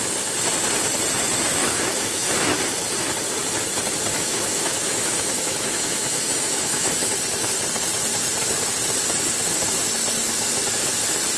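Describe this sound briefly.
CNC cutting torch cutting through thick steel plate: a steady, loud hiss of the cutting jet.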